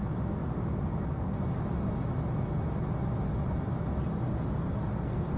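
Steady cabin noise of an Embraer 195 in flight, heard from a window seat beside the wing: the drone of its GE CF34-10E turbofan engines and the rush of air over the fuselage, with a faint tick about four seconds in.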